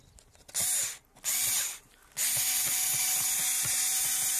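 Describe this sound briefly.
Cordless drill-driver unscrewing a screw: three short bursts of the motor, each speeding up and winding down.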